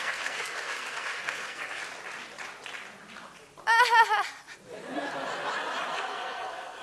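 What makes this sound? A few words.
audience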